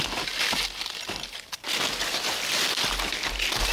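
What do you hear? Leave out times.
Footsteps crunching and rustling through dry leaf litter and twigs.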